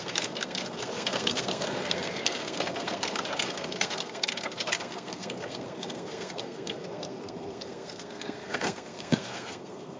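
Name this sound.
rain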